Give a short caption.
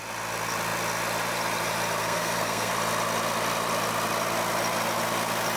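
Fendt 415 Vario tractor's four-cylinder diesel engine running steadily under load while pulling a reversible plough.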